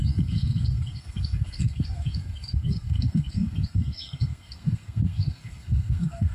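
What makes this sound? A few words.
bird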